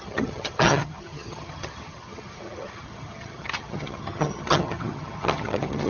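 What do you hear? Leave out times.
Work van being moved and handled in a car park: a run of sharp knocks and clunks.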